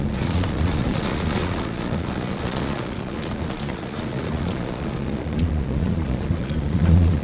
Sound effects > Natural elements and explosions
This is an interior recording made by a window of a rainstorm with occasional thunder.